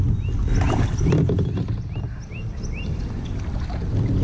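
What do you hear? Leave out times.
Wind rumbling on the microphone and handling noise aboard a fishing kayak while a hooked bass is fought.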